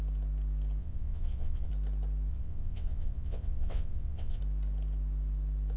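Typing on a computer keyboard: scattered, irregular keystrokes over a steady low hum.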